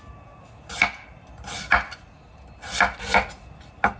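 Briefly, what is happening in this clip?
Kitchen knife cutting a carrot into strips on a bamboo cutting board.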